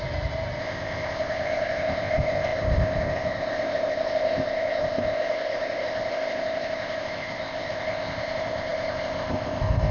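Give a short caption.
KOFAMA Koronowo OLNG-7 knife and disc sharpener running, its electric motor and cup grinding wheel spinning with a steady hum.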